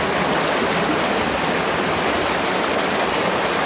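Steady rushing of a stream flowing over rocks.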